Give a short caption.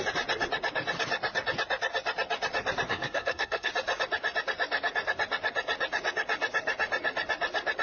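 A car engine cranking on its starter without catching: a steady, rapid, even chugging that keeps on without the engine firing.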